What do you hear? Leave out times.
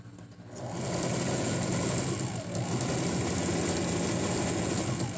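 Electric domestic sewing machine stitching through cotton fabric.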